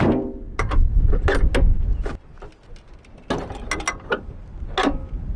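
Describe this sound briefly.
Doors and latches on a Toyota LandCruiser troop carrier being shut.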